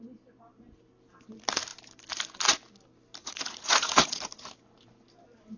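Foil wrapper of a hockey card pack crinkling and tearing as it is opened by hand, in irregular crackly bursts between about one and a half and four and a half seconds in.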